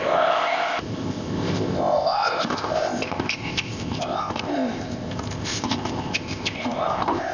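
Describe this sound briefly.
Tennis rally.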